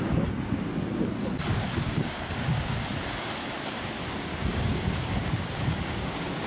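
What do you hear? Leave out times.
Ocean surf breaking on a beach.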